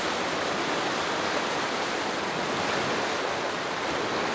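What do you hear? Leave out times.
Snowmelt-swollen mountain river in spring flood, rushing loud and steady through whitewater rapids and running far too high to wade.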